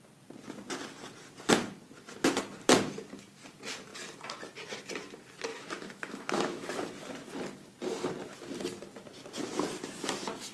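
Corrugated cardboard shipping box handled and opened by hand: irregular scraping and rustling of cardboard, with sharp knocks about one and a half and two and a half seconds in.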